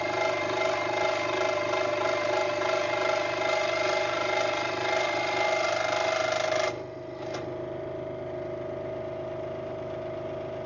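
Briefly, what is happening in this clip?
Central Machinery 16-inch scroll saw running with a steady motor hum.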